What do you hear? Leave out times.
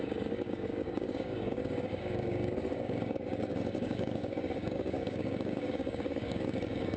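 1981 Can-Am MX-6B 400's single-cylinder two-stroke engine running hard under racing load, heard from on board the bike. Its pitch rises and falls with the throttle.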